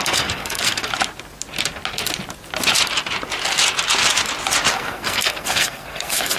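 Hands handling a plastic flying-dragon toy, its parts being fitted and hooked back together: irregular light clicks and rustling.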